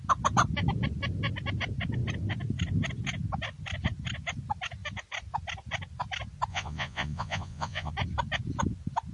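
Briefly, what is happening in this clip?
Chukar partridge calling.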